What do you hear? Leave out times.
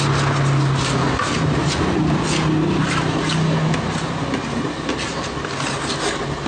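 Spiral dough mixer running with a steady low hum while a hand scraper rubs and knocks against the steel bowl wall in frequent sharp clicks.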